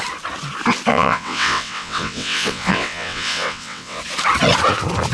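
A pack of dogs, pit bulls and a wolfdog among them, play-fighting and making short dog noises in quick, irregular succession, loudest about a second in and again near the end.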